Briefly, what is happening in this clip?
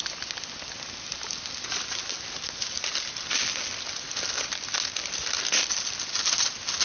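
Hands handling a paper bag and stainless steel camp cookware: crinkling paper rustles and small clicks and taps, scattered unevenly over a steady faint hiss.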